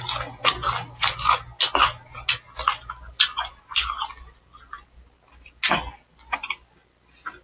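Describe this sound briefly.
Crunchy chewing of fried chicken coated in cheese powder.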